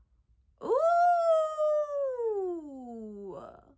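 A woman's voice holding one long wordless note. It starts about a second in, jumps up high, then slides slowly down in pitch for nearly three seconds and ends in a short breath.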